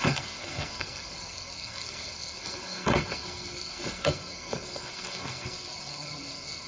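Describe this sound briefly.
A few sharp knocks as a plank wooden door and long boards are handled and stood up in a stone doorway.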